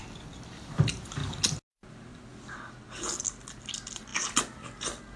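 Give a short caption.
Close-miked eating sounds: chewing, biting and wet mouth clicks and smacks.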